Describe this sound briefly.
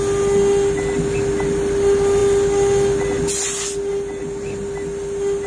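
The 2.2 kW spindle of a small CNC router running with a steady whine as its cutter engraves into a clamped sheet, with the stepper motors buzzing in shifting tones as the head moves.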